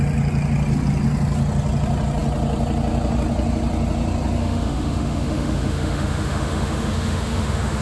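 Car engine running steadily at a constant pitch, a low even hum with no revving.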